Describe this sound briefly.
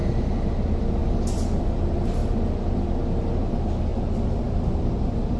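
Inside a Tokyo Metro 05 series subway car: the train's steady low rumble and hum as it pulls out of the station and runs on.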